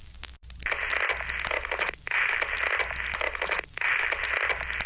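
Crackly, radio-like noise in three stretches of a second or more each, over a steady low hum, broken by several abrupt brief dropouts, as from an old recording played back.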